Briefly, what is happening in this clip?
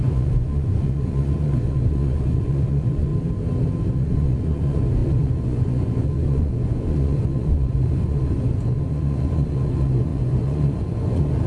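High-wing turboprop airliner's engines running steadily, heard from inside the cabin as the plane taxis on the runway: a constant low drone with a faint high whine over it.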